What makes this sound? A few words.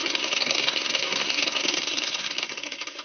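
sewing machine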